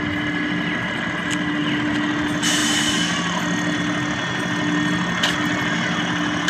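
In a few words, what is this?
bus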